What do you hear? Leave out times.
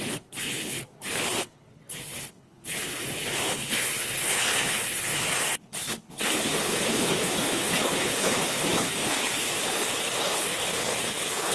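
Aerosol spray paint can hissing as paint is sprayed.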